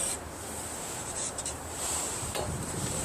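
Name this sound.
aerosol spray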